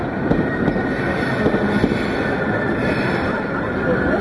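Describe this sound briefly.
Long-distance passenger train of Russian sleeper coaches rolling slowly through a station under a glass train shed: a steady rumble of wheels on rails with scattered clicks.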